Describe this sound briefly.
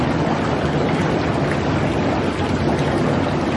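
Water rushing and churning steadily in a bathtub full of bubble-bath foam.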